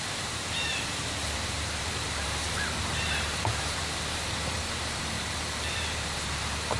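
A small bird chirping a short call that repeats about every two seconds over a steady low rumble of outdoor ambience. A sharp click about three seconds in and a fainter one near the end.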